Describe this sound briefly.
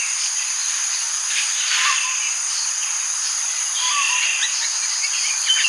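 Birds giving short chirps and calls, scattered and in bunches, over a steady high-pitched insect drone.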